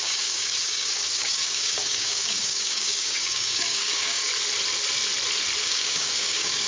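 Marinated mutton sizzling steadily in hot oil and cumin in an aluminium pressure cooker, with a spatula now and then knocking and scraping as the pieces are turned.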